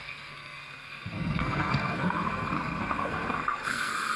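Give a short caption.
Scuba diver breathing through a regulator underwater: a hiss as each breath is drawn through the demand valve.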